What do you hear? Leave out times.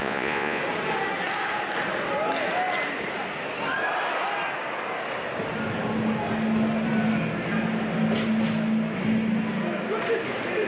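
Ice hockey arena game sound: a hall full of crowd voices, with sharp clicks and knocks from sticks, puck and boards.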